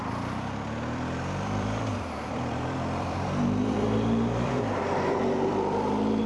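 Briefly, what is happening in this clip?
BMW R 1250 GS boxer-twin motorcycle engine under way at road speed, its pitch rising and falling several times with throttle and gear changes, over a steady rush of wind.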